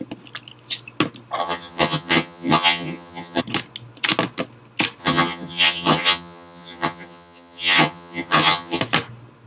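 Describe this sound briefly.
Plastic 3x3 speedcube clicking and clacking as its layers are turned fast with one hand, in quick runs of turns broken by short pauses.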